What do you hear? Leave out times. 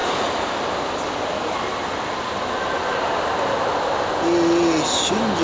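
Steady background noise of a large indoor lobby.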